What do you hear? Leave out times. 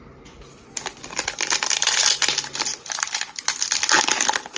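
Pokémon trading cards and a plastic card sleeve being handled, with light rustling and clicks.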